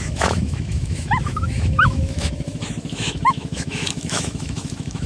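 Dogs sniffing and digging with their muzzles in a field-rat burrow: scratching in soil and straw, a few short high squeaks between about one and three and a half seconds in, then fast, even snuffling.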